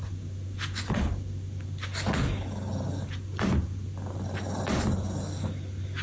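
A series of about six dull knocks, roughly one every second and a quarter, over a steady low hum.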